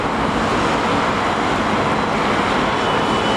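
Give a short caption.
Boeing 747-400's four jet engines making a steady, loud rumble as the airliner climbs away after takeoff.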